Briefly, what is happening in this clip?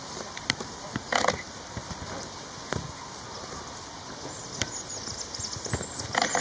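Common buzzards scuffling in dry grass: a handful of short rustling, flapping bursts of wings and feathers.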